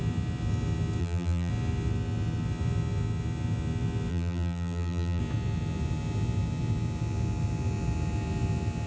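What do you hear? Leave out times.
Cabin noise of a Boeing 737-800's CFM56 turbofan engines during the climb after takeoff, heard from inside over the wing: a steady rumble with a whining hum.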